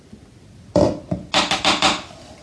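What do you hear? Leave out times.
A spoon scraping a metal mixing bowl and spreading a soft whipped filling over a cookie crust, with parchment paper crinkling under the hand.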